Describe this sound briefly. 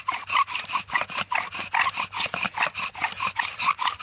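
Bow drill in use.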